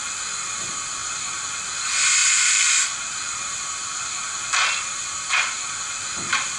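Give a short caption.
Model steam locomotive sound from a Zimo DCC sound decoder with Mr Soundguy steam sound, played through a small 23 mm speaker. A steady steam hiss runs throughout.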